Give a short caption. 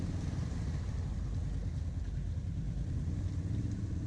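Kawasaki KVF 750 Brute Force ATV's V-twin engine running at low speed, the revs rising and falling in short pushes of throttle as the quad crawls along a rutted mud trail.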